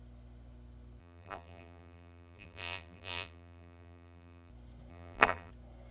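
Two short spritzes from an aerosol can of super glue accelerator, half a second apart, setting the glue on a joint. A light click comes before them, and a sharp knock near the end as the can is set down on the work board.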